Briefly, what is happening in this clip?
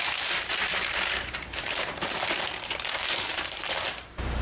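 Baking paper crinkling and rustling as it is handled, in irregular spells with quieter handling noises between them.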